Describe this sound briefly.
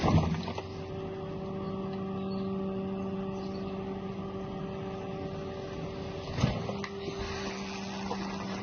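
Rear-loader garbage truck's hydraulic packer blade running through its compaction cycle, with a steady hydraulic pump and engine drone.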